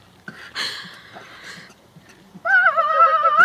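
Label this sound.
rubber chicken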